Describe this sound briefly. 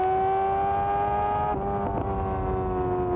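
Kawasaki ZX-10R's 1000cc inline-four with a full aftermarket exhaust running at high revs under way.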